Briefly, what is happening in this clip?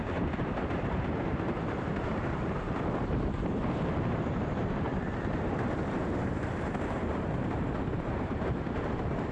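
Steady wind rumble buffeting the microphone of a phone on a moving motorcycle at highway speed, mixed with the bike's running and road noise.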